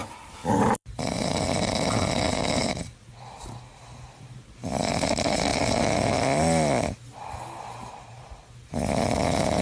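A pit bull asleep on its back with its mouth open, snoring loudly: three long snores about four seconds apart, with quieter breathing between them.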